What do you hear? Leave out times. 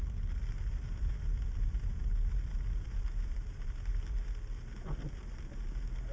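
Steady low rumble of a car driving slowly over a sleet-covered road, heard from inside the cabin.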